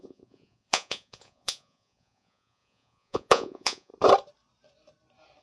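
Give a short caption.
Cup-game rhythm: hand claps and a plastic cup being tapped and knocked down on a hard surface, sharp claps and knocks in short bunches.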